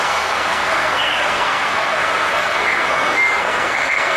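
Airbus A330 airliner's jet engines running as it moves along the runway, heard from a distance as a steady rushing hiss. A faint high whine comes in about halfway through.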